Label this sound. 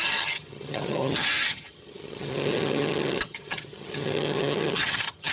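impact wrench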